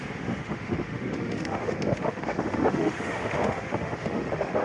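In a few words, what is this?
wind noise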